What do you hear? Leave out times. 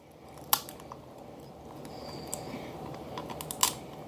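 Snow crab shell cracking and clicking as it is picked apart with fingers and teeth, with quiet chewing in between.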